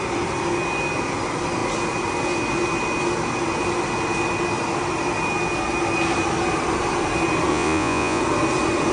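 Semi-automatic filter bag body welding machine line running steadily: a constant whirring noise with a thin high whine and a lower hum.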